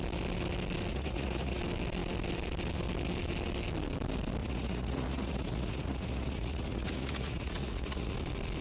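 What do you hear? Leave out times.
Electric motor and propeller of an FPV model aircraft in flight, droning steadily over a heavy rush of wind.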